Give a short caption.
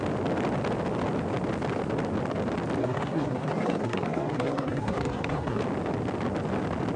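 Loud, steady wind rush buffeting the microphone while riding a Vespa 300 scooter at highway speed, with no clear engine note standing out.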